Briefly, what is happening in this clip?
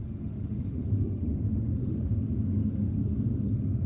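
Automatic car wash machinery heard from inside the car, muffled by the cabin.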